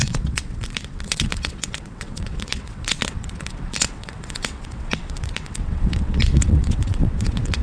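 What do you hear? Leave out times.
Freshly lit campfire of split logs and dry brushwood crackling.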